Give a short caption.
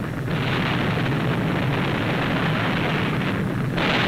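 Explosions and fire on a burning aircraft carrier, heard through an old film soundtrack: a continuous rumbling noise of blasts.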